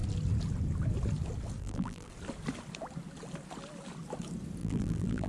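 Small splashes and knocks of oars and water lapping against a PVC inflatable boat being rowed, over a low rumble that fades about one and a half seconds in and comes back near the end.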